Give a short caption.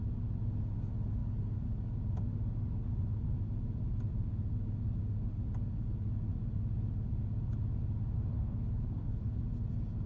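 Porsche 991.1's flat-six engine idling steadily, heard from inside the cabin as a low, even hum.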